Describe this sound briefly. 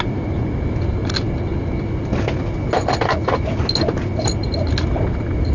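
Scattered metal clinks, taps and tool clicks as a gear and its housing are fitted and bolted onto the front timing plate of a Caterpillar 3406 diesel engine.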